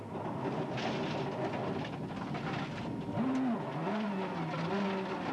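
Onboard sound of a World Rally Car at speed: its turbocharged four-cylinder engine revs up and down through the corners over steady road and tyre noise. The engine pitch rises and falls sharply about three and a half seconds in.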